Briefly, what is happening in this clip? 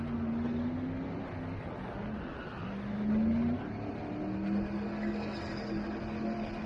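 Ford 5.0 fuel-injected V8 in an Isuzu Pup drift truck revving up and down through a drift run.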